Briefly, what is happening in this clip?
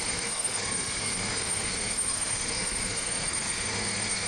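Detroit Diesel Series 60 inline-six turbo diesel running at full throttle and full load on an engine dynamometer, held steady at about 2,000 rpm and some 600 hp. A loud, even roar with a steady high whine over it.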